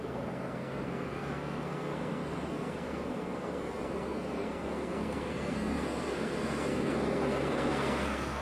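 Camouflaged test cars driving past on a snowy road: a steady engine hum with tyre noise. It grows louder as a BMW sedan passes close, loudest about seven and a half seconds in, then falls away and cuts off near the end.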